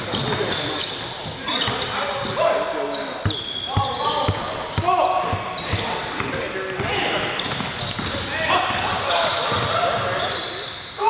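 Basketball dribbled and bounced on a hardwood gym floor in a pickup game, with short sharp knocks throughout and high sneaker squeaks, over players' shouts echoing in the large hall.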